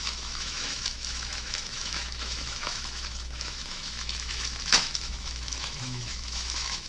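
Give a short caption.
Bubble wrap crinkling and rustling as a wrapped item is unwrapped by hand.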